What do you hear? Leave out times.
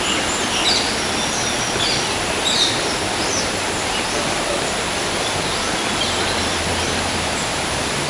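Natural outdoor ambience.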